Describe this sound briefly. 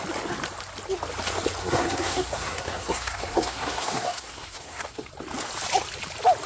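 Shallow muddy water splashing and sloshing as a person churns through it with arms and body, groping for a fish by hand. The splashing is dense and continual.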